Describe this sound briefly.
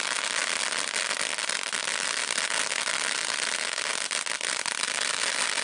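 Miracle Fireworks 'Popcorn' M341 fountain spraying sparks, with a steady hiss and dense crackling and popping from its small bursts.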